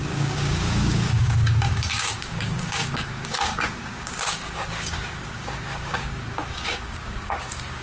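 Kitchen knife chopping pechay stalks on a wooden cutting board: a series of sharp, irregular knocks, the loudest about three to four and a half seconds in and lighter ones later. A low rumble fills the first two seconds.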